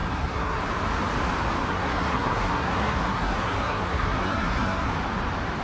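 Road traffic ambience: a steady wash of car and tyre noise, swelling a little through the middle.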